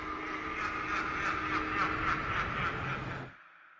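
A trailer soundtrack swell: a sustained sound with a steady low tone that builds to its loudest about two seconds in, then cuts off sharply about three and a half seconds in, leaving only a faint tail as the title card appears.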